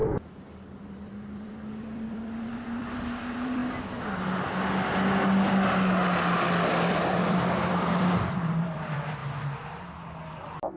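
Toyota Vitz GRMN hot hatch driving past on a race circuit under power. Its engine note climbs, steps down a little before halfway, then falls away, while tyre and road noise swell to their loudest past the middle and fade as the car goes by.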